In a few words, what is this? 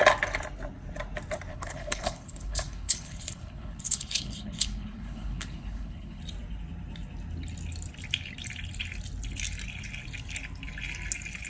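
water splashing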